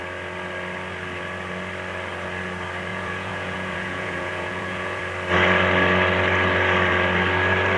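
Small outboard motor running steadily at a constant pitch while towing a long canoe, growing slowly louder. About five and a half seconds in it turns suddenly much louder and closer, heard from aboard the towing boat.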